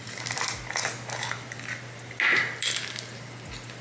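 A plastic cream jar being opened by hand: faint clicks and crinkling of the lid and inner seal, with one louder short rustle about two and a half seconds in.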